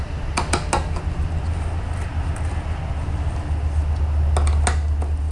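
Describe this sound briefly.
Scattered light metallic clicks and clinks of a nut driver and screws on the metal top plate of a Fleck 5600 water softener control valve as the screws are backed out, over a steady low hum.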